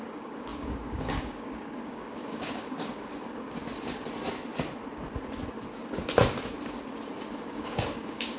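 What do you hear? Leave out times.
A cardboard shipping box being opened by hand: the tape worked loose, the flaps pulled back and the contents handled, giving scattered knocks and scrapes of cardboard with stretches of rustling plastic packing, over a steady low hum.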